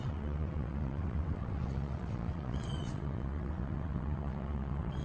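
Three short bird calls, each sliding down in pitch, a few seconds apart, over a steady low rumble.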